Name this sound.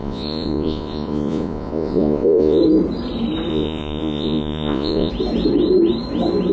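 pigeon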